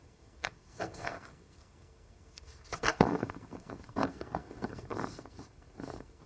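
Plastic parts of a Peco SS80 viaduct kit being handled and pressed together as a wall-facing piece is fitted into the arch: a scatter of short clicks and scrapes, the sharpest knock about three seconds in.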